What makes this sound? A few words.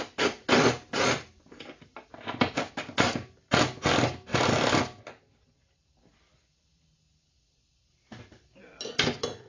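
impact driver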